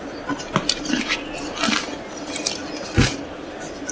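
A large soft-sided roller luggage bag being handled and laid flat on a hard floor: a few light clicks and knocks of its handles and hardware, and one dull thump about three seconds in.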